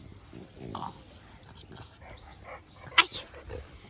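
French bulldog making short dog noises as it mouths and chews a rubber octopus toy, with one sharp, much louder sound about three seconds in.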